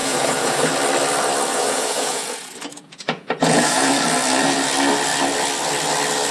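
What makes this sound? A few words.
cordless ratchet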